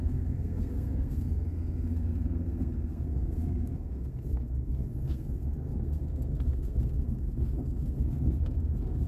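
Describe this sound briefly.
A car driving: a steady low rumble of engine and road noise that barely changes over the whole stretch.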